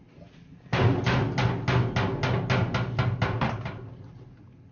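A rapid run of about a dozen sharp knocks, about four a second, starting about a second in and stopping just before four seconds, with a short ringing tail.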